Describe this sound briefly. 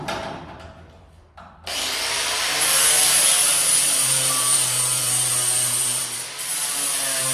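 Bodywork on a steel patch panel. First comes the irregular crackle of MIG welding in short runs.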